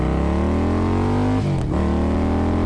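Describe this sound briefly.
Screaming Eagle 113 cubic inch V-twin of a 2007 Harley-Davidson Road Glide, with a loud exhaust. It runs at low speed with an uneven, low rumble.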